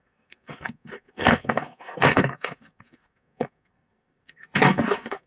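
A cardboard parcel being cut and pulled open: about five short rasps and rustles of cardboard and packing.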